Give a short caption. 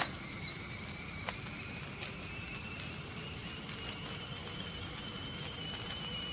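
Tea kettle whistling over a gas burner.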